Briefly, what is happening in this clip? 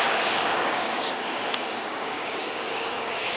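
Jet airliner's engines passing and moving away.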